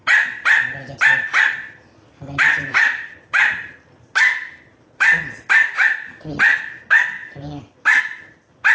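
Small white dog barking: a run of short, sharp barks, often two in quick succession. These are demand barks aimed at the person holding out a cookie.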